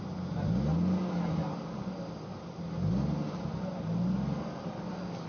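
Off-road 4x4 competition vehicle's engine running steadily, revved up and back down three times as it struggles up a steep muddy bank.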